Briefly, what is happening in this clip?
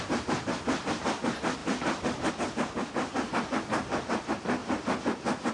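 Steam locomotive working hard, its exhaust beats thrashing in a steady, even rhythm, heard from a carriage just behind the engine.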